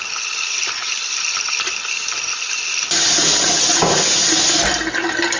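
Kitchen faucet running into a stainless steel sink as cucumbers are rinsed in a plastic colander. The water grows louder and fuller about three seconds in, then dies away near the end.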